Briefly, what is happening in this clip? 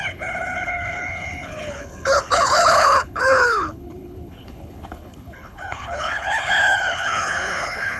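A large flock of free-range native chickens: several roosters crowing one after another and overlapping, with hens clucking beneath.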